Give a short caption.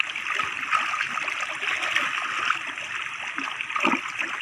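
Shallow stream running and trickling over stones, a steady rush of water, with splashing from hands working in the water in the later part.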